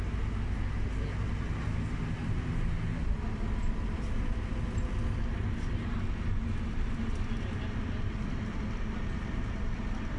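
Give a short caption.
Scania OmniLink city bus heard from inside the cabin while running: a steady low engine and road rumble whose engine note shifts now and then.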